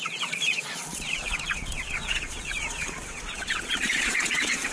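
Month-old chicks peeping in a flock: many short, high, falling cheeps overlapping one another, busiest near the end.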